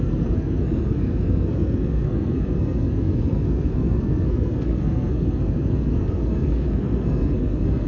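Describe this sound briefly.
Airliner cabin noise in flight: a steady, unchanging rush of engine and airflow noise, heaviest in the low range.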